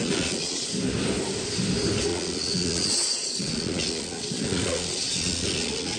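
Coal hopper wagons of a freight train rolling past at close range: a steady rumble and clatter of steel wheels on the rails, with a brief high squeal about three seconds in.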